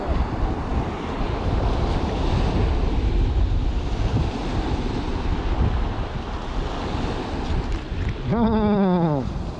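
Strong wind buffeting the microphone over waves washing on the lake shore. About eight and a half seconds in, a man's voice sounds briefly.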